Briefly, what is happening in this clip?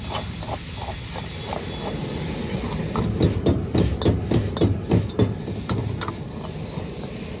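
Steel ladle clanging and scraping against a wok as rice is stir-fried, with two runs of rapid strikes, over the steady hiss of a gas burner.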